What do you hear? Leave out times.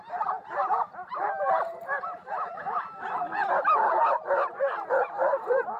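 A team of harnessed sled dogs, huskies and malamutes, barking and whining all at once, many voices overlapping without a break. This is the excited clamour of a sled team hooked to the gangline and waiting to run.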